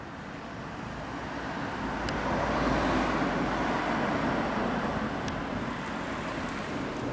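A road vehicle passing by on the street, its engine and tyre noise swelling to a peak about two and a half seconds in and then fading away.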